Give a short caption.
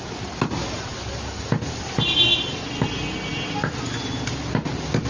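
Heavy butcher's cleaver chopping goat meat on a thick wooden chopping block: about nine sharp knocks at uneven intervals.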